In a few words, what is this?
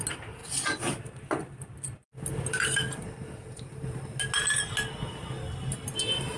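frying pan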